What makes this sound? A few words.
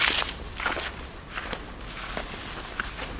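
footsteps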